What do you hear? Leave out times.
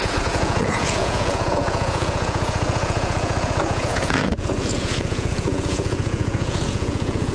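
Yamaha Majesty S scooter's single-cylinder four-stroke engine running while riding, its firing pulses steady under a constant hiss.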